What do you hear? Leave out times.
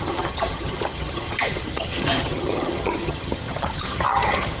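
A man chewing boiled white whelk meat with its innards, close to a clip-on microphone: faint, irregular wet clicks and smacks of the mouth.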